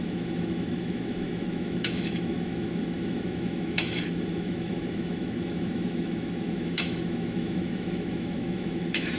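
A spoon clinking sharply against dishware four times, a few seconds apart, while skimming scum off a pot of simmering hen stew, over a steady low sound of the pot boiling hard.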